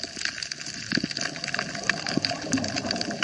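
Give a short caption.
Underwater coral reef soundscape: a dense, continuous crackle of small clicks over a steady watery hiss.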